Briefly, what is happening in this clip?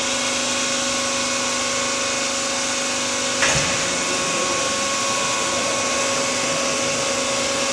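Concrete block making line running on test: electric motors and drive machinery give a steady whine of several tones over a mechanical hiss, with a few scattered metal clunks.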